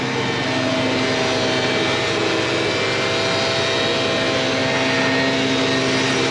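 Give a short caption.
Gas-powered leaf blower running steadily at high throttle, a constant engine whine over the rush of air, blowing chaff and dust off a combine.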